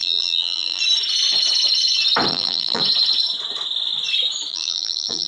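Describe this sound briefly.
Spanish Timbrado canaries singing.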